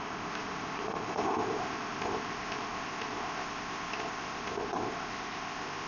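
Computer mouse button clicking, a few short sharp clicks about a second in and two more about four and a half seconds in, the last the loudest, over a steady hiss.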